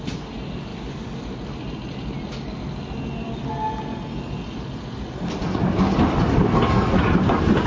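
Heritage railway coach running slowly over jointed track, its wheels clicking over the rail joints. About five and a half seconds in it grows louder, with a dense rapid clatter as the wheels cross pointwork.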